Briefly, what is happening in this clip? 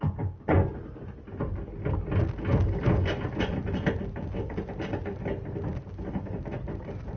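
Hands working inside an open microwave oven's chassis.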